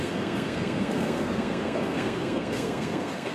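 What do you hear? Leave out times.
Freight train of covered hopper cars rolling past at speed: a steady loud rumble and rattle of steel wheels on rail, with the clickety-clack of wheels over rail joints.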